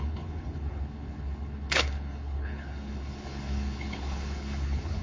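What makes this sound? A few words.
camera shutter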